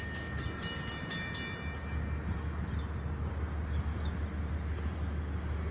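Railroad grade-crossing warning bell ringing rapidly, about three strikes a second, while the crossing gates come down; it stops about one and a half seconds in, once the gates are down. A steady low rumble remains after it.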